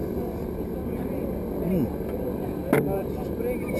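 A steady low outdoor rumble with a faint voice, and one sharp knock about two and a half seconds in: a stemmed glass set down on a wooden picnic table.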